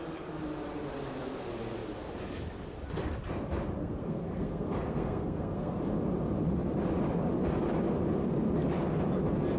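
Metro train heard from inside the carriage: a steady rumble and rattle, with a few faint clicks, growing louder from about three seconds in.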